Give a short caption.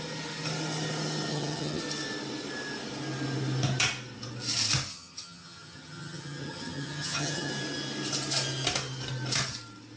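Stainless-steel centrifugal juicer running as spinach and other produce are pushed down its feed chute. The motor whine sinks and recovers again and again as each load is pressed through, over a steady hum, with clatters and knocks from the produce and pusher.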